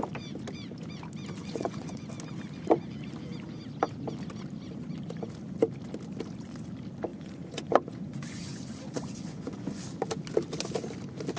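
Scattered knocks and taps in a small boat, irregular and a second or two apart, as fish and the cast net are handled; a short rustling hiss about eight seconds in.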